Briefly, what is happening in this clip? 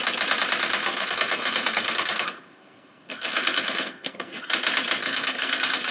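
Brother daisywheel printer printing: a fast, even rattle of print-hammer strikes on the typewheel.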